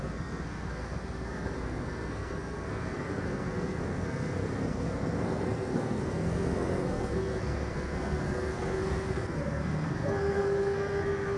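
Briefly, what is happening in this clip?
Road traffic wading through a flooded street: engines running and tyres churning through standing water in a steady wash of noise.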